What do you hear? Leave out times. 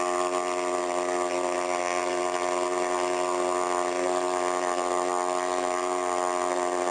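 Small 1 hp outboard motor running steadily as it pushes a canoe across the water.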